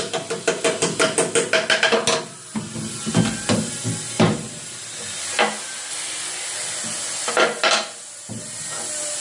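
Hammer blows on a plywood frame strip, most likely driving nails: a quick, even run of strikes at about five or six a second that stops about two seconds in, followed by a few single knocks and taps.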